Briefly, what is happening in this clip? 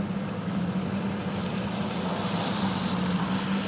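A vehicle passes close on a snow-covered street.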